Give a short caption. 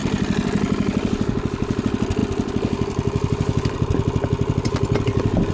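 Small engine of a snow vehicle running steadily.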